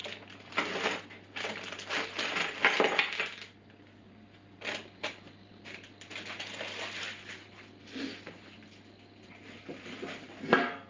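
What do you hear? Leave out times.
Bag of metal nuts, bolts and brackets being cut open and handled: crinkling plastic and small metal parts clinking together.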